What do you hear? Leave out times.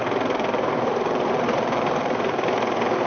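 Sikorsky S-76 helicopter hovering close overhead: steady rotor noise with several held engine tones running under it.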